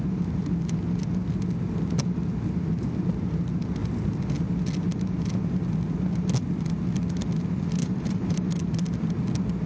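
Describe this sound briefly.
Airbus A330 cabin noise from a seat over the wing during the landing roll: a loud, steady rumble of engines and wheels on the runway, with many light rattles of cabin fittings.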